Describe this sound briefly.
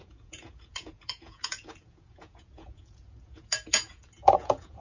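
A metal fork clinking and scraping against a ceramic bowl while eating salad, with chewing. The clicks are scattered.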